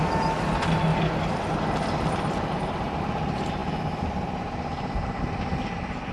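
Trolleybus driving by, a steady electric whine over tyre and road noise, slowly fading.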